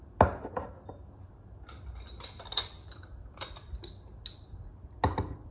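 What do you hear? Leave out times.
Small porcelain cups and a lidded porcelain box being set down on a hard tabletop: several knocks.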